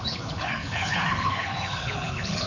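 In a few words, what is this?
rooster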